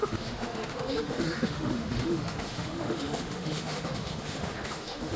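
Birds calling, one a high chirp repeated about twice a second, over a low, irregular murmur.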